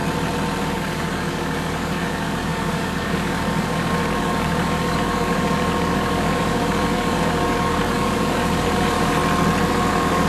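Tractor engine running at a steady speed, a constant drone with a low rumble, which drops away shortly before the end.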